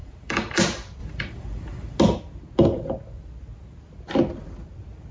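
About six light, irregularly spaced clicks and taps as small pieces of tumbled glass are picked up and set down on a glass pane.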